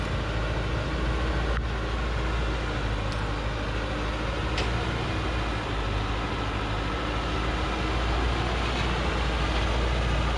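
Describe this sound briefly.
Loaded Hoa Mai log truck's engine labouring as the truck crawls over rocks in low gear, steadily growing louder as it comes closer.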